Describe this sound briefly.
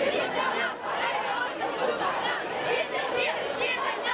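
Large marching crowd chattering, many voices talking at once in a steady, continuous hubbub.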